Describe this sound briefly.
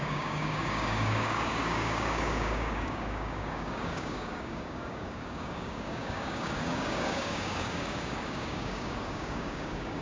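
Road traffic: cars passing, with a low engine hum underneath.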